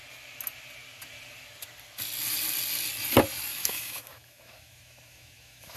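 Alligator clips being handled on N scale model track rails: a rustling metal scrape lasting about two seconds, with a sharp click in the middle and a smaller one just after, while the power connection to the track is being fixed.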